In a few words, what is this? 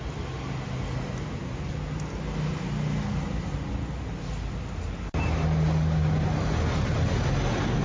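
traffic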